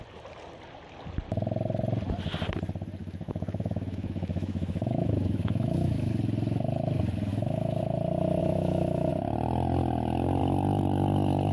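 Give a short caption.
Enduro dirt bike engine revving up and down as it rides through a shallow river, with water splashing off the wheels.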